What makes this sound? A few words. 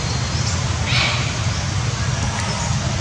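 ambience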